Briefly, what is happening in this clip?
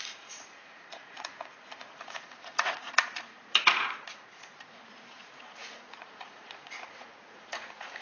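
Irregular clicks, taps and short scraping rattles of hard plastic parts being handled and fitted: the RC tank's plastic turret shell and gun unit being knocked and pushed into place, with a few louder clusters of rattling.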